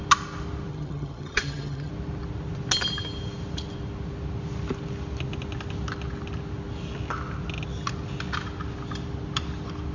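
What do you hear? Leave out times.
Scattered sharp clicks and light clinks from hands working an air circuit breaker and its handheld trip-unit test set, over a steady low hum.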